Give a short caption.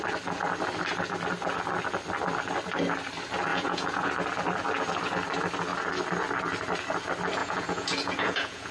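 Pork belly frying in a nonstick pan, its fat and liquid crackling and spitting.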